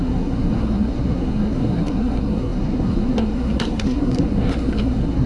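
Steady background hum, with a few faint clicks and one sharper click about three and a half seconds in as the plastic palm rest of a Dell Inspiron N4010 laptop is pried and unsnapped from its base with a screwdriver.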